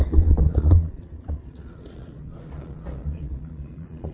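Crickets chirping in a steady, high, evenly pulsing trill. A few low thumps and rustles sound in the first second.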